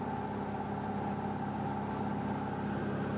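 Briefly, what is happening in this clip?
Cessna 172B's Continental O-300 six-cylinder engine and propeller droning steadily in flight, heard from inside the cabin.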